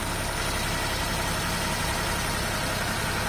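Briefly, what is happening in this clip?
Daihatsu Hijet kei truck's engine idling steadily.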